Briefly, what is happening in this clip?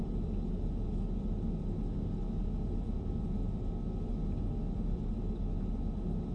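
Steady low roar of airliner cabin noise inside the lavatory, with a faint steady high tone above it.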